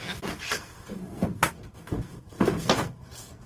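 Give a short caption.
Thin wooden boards being handled and laid on a van floor: scattered knocks as panels are set down, with a stretch of scraping as a sheet is slid into place.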